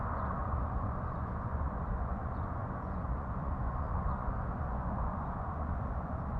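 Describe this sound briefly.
Steady outdoor hiss.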